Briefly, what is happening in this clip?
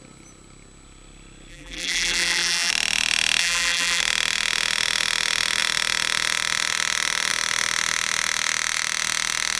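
Powered engraving handpiece driving a graver through 304 stainless steel while cutting shading lines, a steady buzz.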